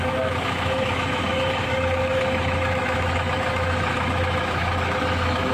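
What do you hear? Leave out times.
L&T Komatsu PC200 hydraulic excavator's diesel engine running steadily under working load, with short whines that rise and fall as the hydraulics swing the boom and bucket.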